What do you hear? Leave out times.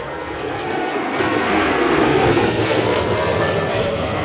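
Hawker Hurricane's Rolls-Royce Merlin V12 piston engine on a flyby.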